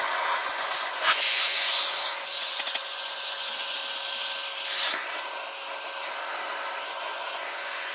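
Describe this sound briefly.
Shop vacuum running with a steady whine while its brush nozzle is worked over the thin fins of an RV air conditioner's condenser coil; the rush of suction swells and drops as the nozzle moves.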